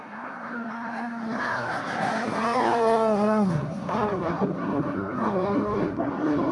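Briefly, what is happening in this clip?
Engine and propeller of a 104-inch Extreme Flight Extra 300 V2 radio-controlled aerobatic model plane, its note rising and falling with the throttle through manoeuvres.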